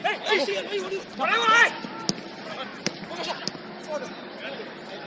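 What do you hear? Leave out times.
Players shouting and calling to each other across a football pitch, distant and unintelligible.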